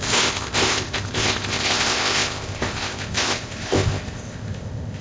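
Crepe paper rustling and crinkling as a T-shirt is unwrapped from it, in a few separate rustles over the first three and a half seconds.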